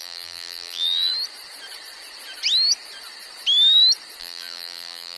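A bird calling with a rising, upward-slurred whistle, four times over about four seconds. Behind it, insects keep up a steady high buzz and a fast, evenly pulsing trill.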